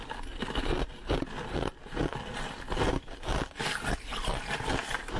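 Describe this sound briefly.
Thin ice crunched and chewed close to the microphone: a dense, unbroken run of crackling snaps.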